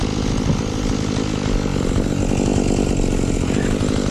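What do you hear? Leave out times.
Husqvarna 435 chainsaw's two-stroke engine running steadily.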